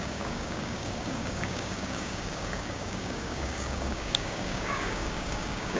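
Breadcrumbed chicken cutlets deep-frying in hot oil: a steady sizzle with scattered small crackles and one sharper pop about four seconds in.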